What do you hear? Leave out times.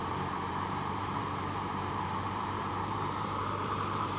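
Tractor-driven wheat thresher running steadily: a low, even engine hum under the steady rushing whirr of the threshing drum and blower.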